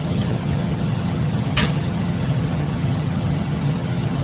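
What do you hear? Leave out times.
Steady low droning hum.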